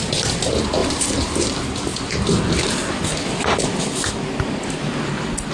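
Scattered light taps and clicks from a puppy playing with a rubber ball on a hardwood floor, with one sharp knock about three and a half seconds in.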